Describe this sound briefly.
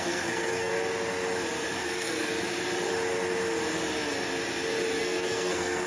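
Bissell PowerForce Bagged upright vacuum cleaner running on a rug. A steady motor hum holds one constant tone.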